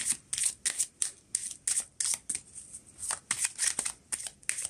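A deck of oracle cards being shuffled by hand: a steady run of quick card-on-card flicks and slaps, about three a second.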